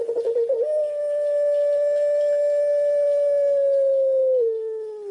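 Puter pelung (Barbary dove, Streptopelia risoria) cooing: a short warbling note, then one long, loud, steady coo held for about four seconds that drops slightly in pitch near the end. This is the drawn-out "kwok" that puter pelung are kept for.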